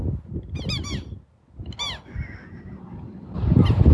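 Nesting birds giving short bursts of sharp, repeated alarm calls, about a second in, at about two seconds and again near the end, as they defend their chicks against a person on the path. A low rumble rises near the end.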